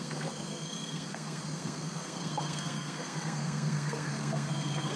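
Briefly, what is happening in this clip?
Calm river ambience beside a moored boat: water lapping at the hull under a steady low hum.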